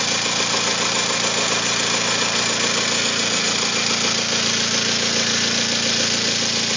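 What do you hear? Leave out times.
Small twin-cylinder double-acting oscillating model steam engine running fast and steadily on compressed air, a rapid mechanical clatter with air hissing from its exhausts.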